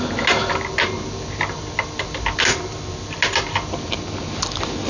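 Keys of a Commodore SX64 keyboard pressed one at a time: a dozen or so faint, irregular key clicks, the loudest about two and a half seconds in. Each key is being pressed to check its contact resistance.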